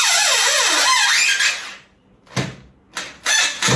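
Corded drill-driver driving a wood screw into MDF with no countersunk pilot hole, its motor pitch wavering up and down under the heavy load for about two seconds. Then a few short sharp knocks.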